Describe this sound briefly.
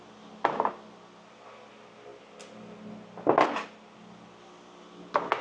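Heavy metal weight blocks lifted off a foam-board wing and set down on a wooden workbench.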